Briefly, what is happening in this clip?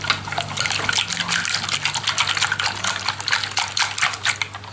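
A wire whisk beating a runny egg, white wine and cornflour mixture in a glass bowl.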